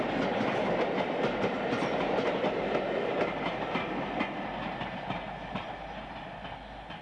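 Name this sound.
train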